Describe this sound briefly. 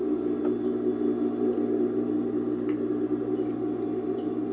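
Steady low hum of a sewing machine's electric motor running while the needle stays still, with no stitching.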